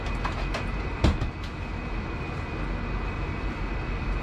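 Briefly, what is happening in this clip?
Steady mechanical hum of commercial kitchen machinery with a thin high whine.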